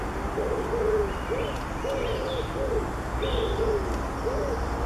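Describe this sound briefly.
Garden birds calling: short high chirps in quick runs throughout.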